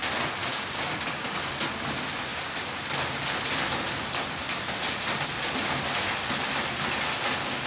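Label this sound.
rain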